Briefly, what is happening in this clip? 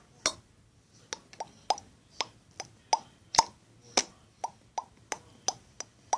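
Popcorn popping imitated by mouth.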